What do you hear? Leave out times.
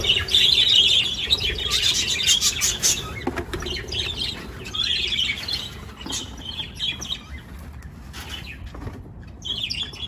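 A large flock of budgerigars chattering and chirping together, with wings flapping as birds fly about.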